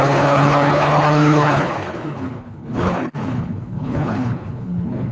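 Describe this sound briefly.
ProCharger-supercharged LS V8 running hard on an engine dyno, its pitch steady and slowly climbing.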